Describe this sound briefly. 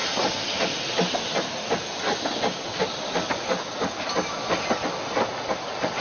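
Vale of Rheidol Railway No. 9 (1213), a narrow-gauge 2-6-2 tank steam locomotive, passing with its train, with a steady hiss of steam escaping at the cylinders and its exhaust beats.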